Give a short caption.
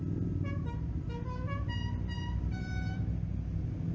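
Motorcycle engine running steadily on the road, with wind rush over the microphone.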